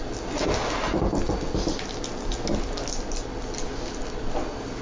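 Silicone spatula spreading a wet ricotta and spinach mixture over lasagna noodles in a glass baking dish: soft squelching and scraping with small, irregular taps against the glass.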